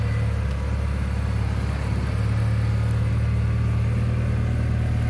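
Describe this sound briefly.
VW Golf Mk4 1.8T four-cylinder turbo engine (AGU) running steadily at idle.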